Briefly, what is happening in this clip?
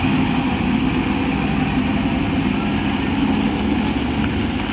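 BharatBenz 12-wheeler tipper truck's diesel engine running under load as the truck swings round a tight hairpin bend.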